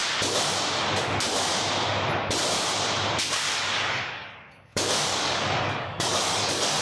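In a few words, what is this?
pistol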